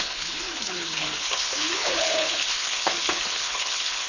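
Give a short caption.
Steak searing in oil in a cast iron skillet: a steady, strong sizzle. A few sharp clicks of metal tongs against the pan come as the steak is turned.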